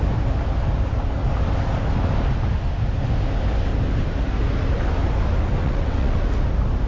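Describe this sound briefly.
Motorboat engine running at a steady cruise, a constant low rumble, with water rushing along the hull and wind on the microphone.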